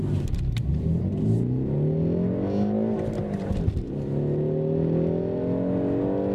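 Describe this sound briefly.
Peugeot 308 GT's 1.6-litre turbocharged four-cylinder engine at full throttle, heard from inside the cabin. The revs climb steadily, and the pitch drops at each upshift of the six-speed manual gearbox.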